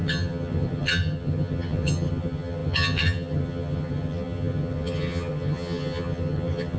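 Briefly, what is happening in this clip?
Spoon and fork clinking against a ceramic bowl while eating.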